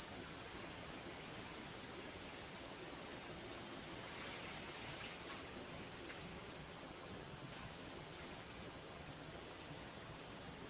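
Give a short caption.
A dense chorus of buzzing insects in a mangrove swamp.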